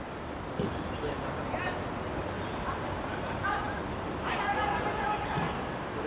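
Open-air football pitch ambience: a steady wash of outdoor noise with football players shouting and calling to each other, loudest just past halfway through, and a single thud about a second in.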